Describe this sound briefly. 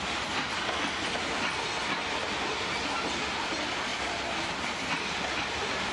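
Long freight train of gondola cars rolling steadily past, its wheels running on the rails.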